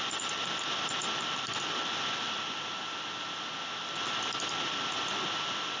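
Light clicking of a computer keyboard and mouse in a few short quick runs, over a steady hiss and a faint constant high whine.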